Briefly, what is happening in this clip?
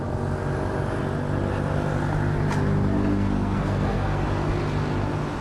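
A motor vehicle's engine on a nearby road.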